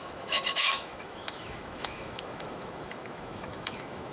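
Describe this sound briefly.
Metal spatula scraping across a cast iron skillet while working under a pancake.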